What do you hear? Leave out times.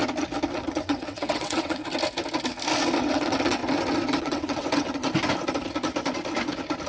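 A small motor's steady buzzing rattle.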